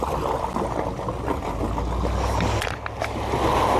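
Water sloshing and lapping against a bass boat's hull as the boat is launched, over a steady low engine hum. A couple of sharp knocks come a little before three seconds in, and the washing grows louder near the end.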